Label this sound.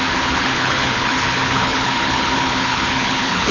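machine noise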